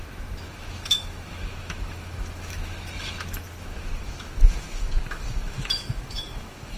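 Light metallic clicks and clinks of doors being handled, doorknobs turning and latches working, with a soft thump about four and a half seconds in.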